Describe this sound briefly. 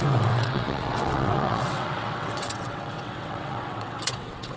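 2014 Kia Rio's four-cylinder engine idling quietly, heard from inside the cabin.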